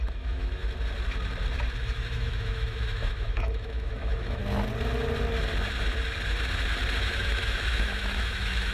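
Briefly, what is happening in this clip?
Turbocharged Mazda BP four-cylinder engine of an Exocet running hard at track speed, its pitch rising and falling with the revs over a constant heavy rumble.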